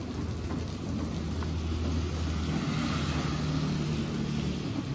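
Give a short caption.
Steady rain falling on a wet street and pavement, with scattered small drip ticks.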